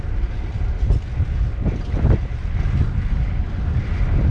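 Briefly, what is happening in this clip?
Wind buffeting an action camera's microphone on a fixed-gear bicycle riding through city traffic, a loud steady rumble with a passing vehicle's engine early on and a few sharp ticks.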